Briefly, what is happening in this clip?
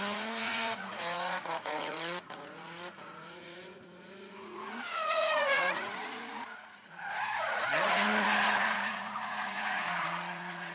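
Drift cars sliding through a corner one after another: tyres screeching as they skid, over engines revving up and down hard. There are several loud passes that swell and fade away.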